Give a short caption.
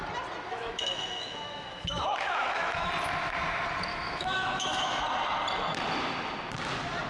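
Basketball game in a large gym with a hardwood floor: the ball bounces, sneakers squeak briefly, and players shout and call to each other.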